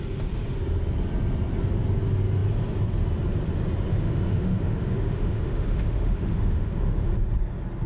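Car engine and road noise heard from inside the cabin as the car accelerates from about 30 to 40 mph, the engine pulling near 3,000 rpm. Near the end the automatic transmission shifts up, and the revs and the noise drop briefly.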